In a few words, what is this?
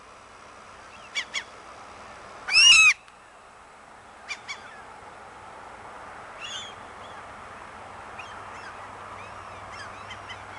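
bird, vehicle engine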